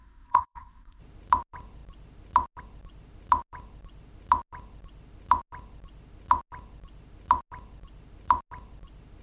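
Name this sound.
water drop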